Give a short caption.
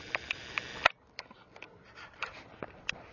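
A small electric motor whirring steadily.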